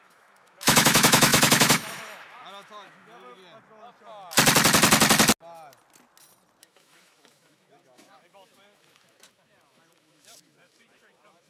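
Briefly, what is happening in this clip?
M240B 7.62 mm machine gun firing short bursts of rapid, evenly spaced shots.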